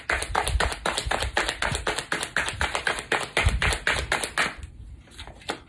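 Tarot deck being shuffled by hand: a quick run of card flicks and snaps, about six a second, stopping about four and a half seconds in.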